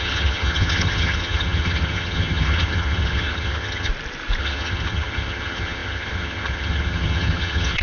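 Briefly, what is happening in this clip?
River water rushing and gurgling around a kayak, with scattered sharp clicks and taps.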